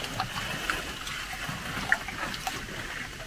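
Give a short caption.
A frog lure being worked on the surface of swamp water among leaves: light plops and ticks.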